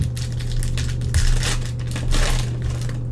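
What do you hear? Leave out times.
A foil trading-card pack wrapper being torn open and crinkled by hand. There are a few light clicks first.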